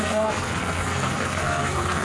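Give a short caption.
A pan of Thai spicy pork lung curry boiling, with a steady bubbling that runs on over a low hum.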